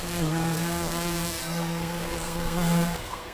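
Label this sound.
bee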